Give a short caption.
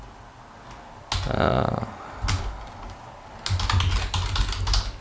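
Typing on a computer keyboard in two bursts of quick keystrokes.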